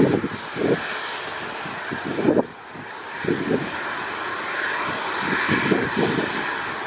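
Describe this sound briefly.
Boeing 737-800's CFM56-7B jet engines running steadily at taxi power as the airliner turns onto the runway, with wind buffeting the microphone in gusts now and then.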